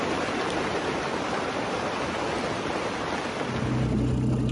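Steady rain falling, an even hiss. About three and a half seconds in it gives way to a boat's outboard motor running with a steady low hum.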